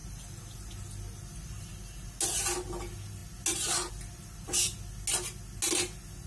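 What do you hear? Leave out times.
A metal spatula scraping and knocking against a metal kadai as a leafy vegetable curry is stirred. There are about nine separate strokes, spaced irregularly.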